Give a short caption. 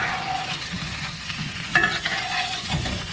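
Butter sizzling and spitting in a cast-iron skillet as it browns while venison loins are basted, with a metal spoon scraping and knocking against the pan a dozen or so times at uneven intervals.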